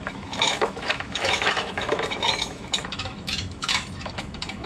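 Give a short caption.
Steel lifting chain clinking and rattling against an aluminium BMW M54 engine block while it is rigged to an engine hoist.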